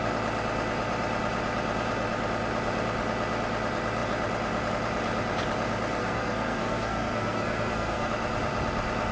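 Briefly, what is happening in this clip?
Orion VII city bus idling steadily while standing still.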